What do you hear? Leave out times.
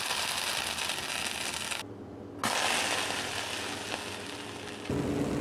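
Water sizzling and hissing in a hot frying pan heated by tea lights.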